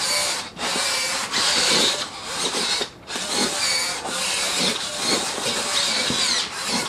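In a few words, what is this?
servo motor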